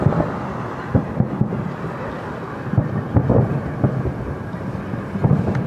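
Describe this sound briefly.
Aerial firework shells bursting overhead: an irregular series of booms and sharp cracks, several in quick succession.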